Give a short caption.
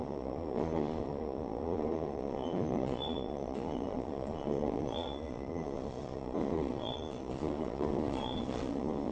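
JR Hokkaido H100 electric-diesel railcar running, heard inside the cabin over the powered bogie: a steady drone from the diesel engine and traction motors, with the rumble of wheels on rail.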